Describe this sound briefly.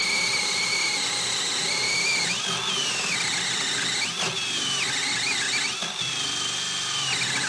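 HART brushless half-inch drill driver boring a 1-inch spade bit through a 2x4. Its motor whine wavers and sags under the load of the wood.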